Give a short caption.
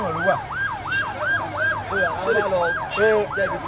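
Fire engine siren in a fast yelp.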